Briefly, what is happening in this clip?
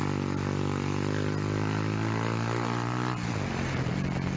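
Small road motorcycle's engine running under way.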